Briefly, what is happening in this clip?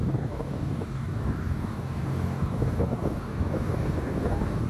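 Wind buffeting the microphone on the open deck of a sightseeing boat, over the low, steady running of the boat's engine.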